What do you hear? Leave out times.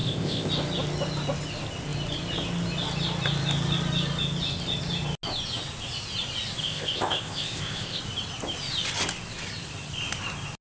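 Chickens clucking in a rural yard, over a fast, steady run of high chirping.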